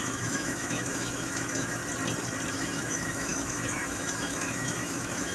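Kitchen faucet running a thin, steady stream of water into a stainless steel sink, faint.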